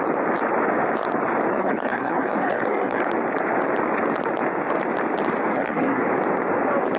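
Fireworks display going off continuously: a dense, unbroken din studded with many sharp cracks and pops of bursting shells.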